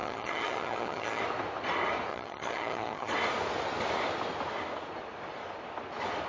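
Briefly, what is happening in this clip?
Narrow-gauge steam locomotive hauling a passenger train.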